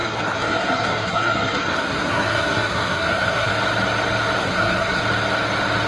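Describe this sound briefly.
Metal-cutting bandsaw running, its blade sawing through a metal block with a steady whir and a hiss of cutting.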